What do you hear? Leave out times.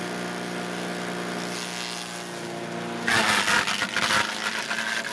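Cub Cadet CS 3310 gas chipper shredder running steadily at speed.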